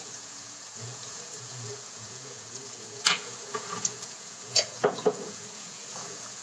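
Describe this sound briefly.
Blended chilli and shallot spice paste sizzling steadily as it is sautéed in a non-stick wok. Scattered sharp clicks and scrapes come from a plastic slotted spatula against the pan and from a jar being handled.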